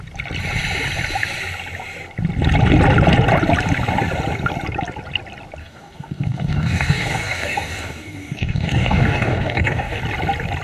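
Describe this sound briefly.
Scuba diver breathing through a regulator underwater.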